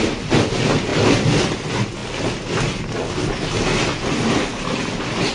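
Irregular rustling and scuffing of a feed sack and dry straw fodder being handled at a cattle trough, with short scrapes scattered throughout.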